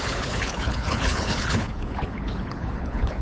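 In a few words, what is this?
water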